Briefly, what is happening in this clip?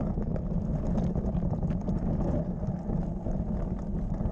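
Mountain bike riding down a rocky dirt trail: a steady loud rumble of tyre and wind noise on the camera's microphone, with frequent sharp clicks and knocks as the bike rattles over stones.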